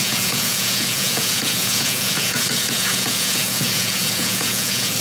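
Sliced chicken thigh, onion and garlic sizzling in olive oil in a pan while a wooden spatula stirs them: a steady sizzle with many small pops and clicks.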